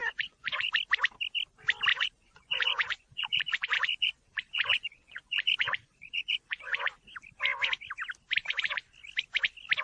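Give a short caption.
Female common quail calling.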